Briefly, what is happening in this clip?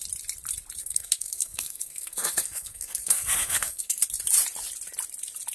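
Wet, crackling noise of thawing snow and slush, full of small clicks and trickles, with steps through it.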